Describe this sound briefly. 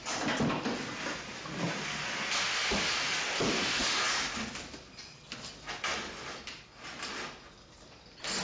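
Expandable batons striking padded training gear: a string of loud, sharp, irregular impacts.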